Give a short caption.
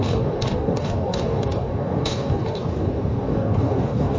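Self-shielded flux-cored welding arc on 0.035-inch NR-211-MP wire, run at too fast a travel speed.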